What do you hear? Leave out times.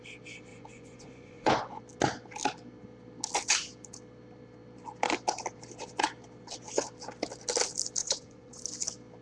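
Cardboard and plastic packaging of a trading-card box being handled: irregular sharp clicks, cracks and short crinkles, over a faint steady hum.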